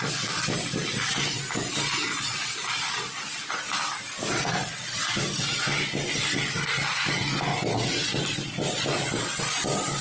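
Silicone spatula stirring and mashing boiled potatoes in a kadhai: faint, repeated soft scrapes and taps against the pan.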